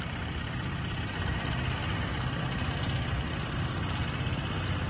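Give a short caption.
Hands working in wet mud while digging out a catfish, over a steady low hum.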